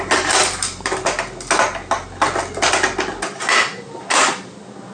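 Plastic clicks and clatter of a cassette being fitted into the Toshiba RT-8700S boombox's cassette deck: a dozen or so quick, sharp clicks, ending with a louder snap about four seconds in as the cassette door is pushed shut.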